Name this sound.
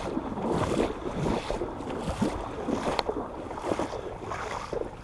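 water splashing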